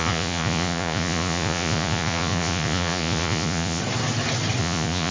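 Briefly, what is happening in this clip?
Water poured steadily from a plastic bucket into a sump pit, filling it to lift the float switch that should start the main sump pump.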